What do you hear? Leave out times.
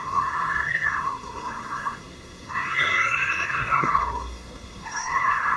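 Domestic cat caterwauling.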